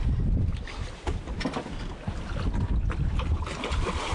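Wind buffeting the microphone aboard a small fishing boat under way, a heavy uneven rumble with scattered light knocks.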